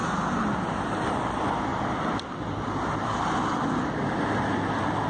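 Road traffic on a city street: cars driving past, a steady rush of tyres and engine noise.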